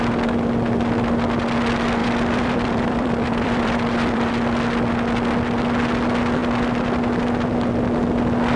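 Cessna light aircraft's piston engine and propeller in flight, a steady drone held at one pitch, under heavy wind rush on the microphone.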